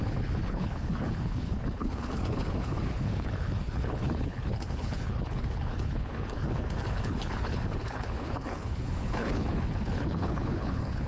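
Heavy wind buffeting the microphone as a mountain bike rolls fast over dry, rocky dirt singletrack, tyres crunching on gravel and the bike rattling over bumps.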